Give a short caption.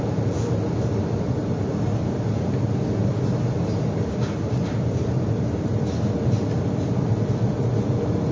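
A steady mechanical hum over a low rumble, with a few faint ticks.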